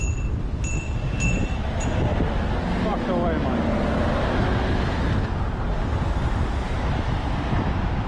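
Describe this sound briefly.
Steady wind rush and road noise on a bicycle-mounted camera while riding, with passing traffic.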